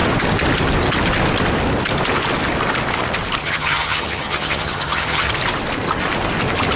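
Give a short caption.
Masses of Gulf grunion thrashing in shallow surf on wet sand as they spawn: a dense, irregular patter of small wet slaps and splashes over a steady wash of water.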